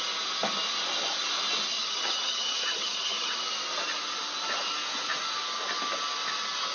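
Cicadas calling in a steady, high-pitched drone, with a single click about half a second in.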